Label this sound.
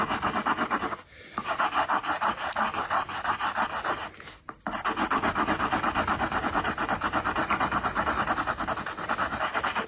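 pencil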